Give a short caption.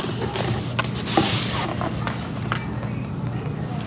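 Cardboard mailing tube being handled and turned over, with light scraping and rubbing of hands on cardboard and a few soft taps.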